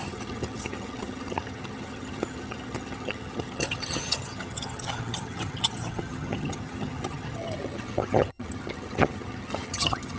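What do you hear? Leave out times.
Close-miked mukbang eating: a person chewing spoonfuls of meatball soup with noodles.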